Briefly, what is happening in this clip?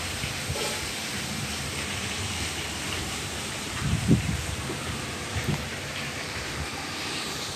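Low rumbling and rustling handling noise from a phone being moved about, in irregular bursts over a steady background hiss.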